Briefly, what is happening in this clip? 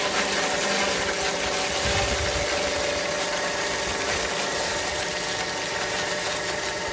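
Industrial vegetable crushing machine running, its electric motor and cutter giving a steady mechanical hum with a gritty grinding noise as it reduces vegetables to paste.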